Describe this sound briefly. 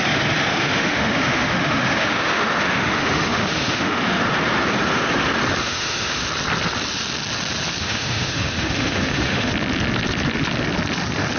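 Freefall wind rushing over the camera microphone of a skydiver, a loud steady rush that swells and eases as the body's position changes.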